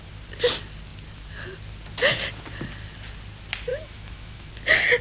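A woman crying: short gasping sobs with little whimpers, four of them a second or two apart.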